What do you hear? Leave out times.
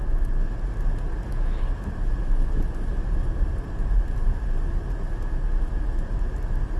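Car cabin noise while driving at road speed, as picked up by a dashcam: a steady low rumble of tyres and engine, with a faint steady high tone.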